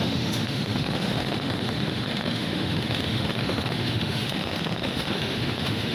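Heavy rain pouring down, with many drops striking close by as sharp taps over a steady hiss.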